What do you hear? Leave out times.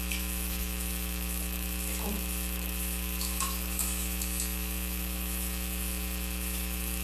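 Steady electrical mains hum.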